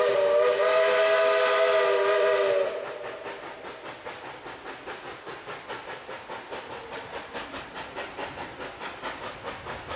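A narrow-gauge steam locomotive's chime whistle sounds a held chord of several tones, then cuts off about two and a half seconds in. After it the train runs on with a quick, even rhythm of hissy steam exhaust beats, about five a second.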